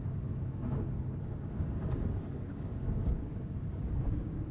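Boat motor running steadily under way, with wind noise on the microphone.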